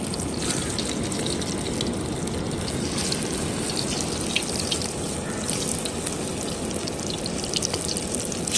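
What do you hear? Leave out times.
Besan-stuffed bitter gourds deep-frying in hot oil in an iron karahi.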